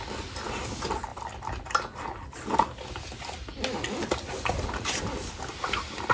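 Deutsch Drahthaar (German wirehaired pointer) puppy eating from a stainless steel bowl: soft irregular chewing and small clicks of its muzzle and food against the metal, with a few louder clinks.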